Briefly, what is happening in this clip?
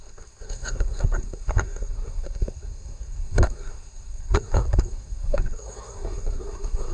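Handling noise at a workbench: scattered sharp knocks and clicks of metal tools and parts being moved and set down, over a low rumble.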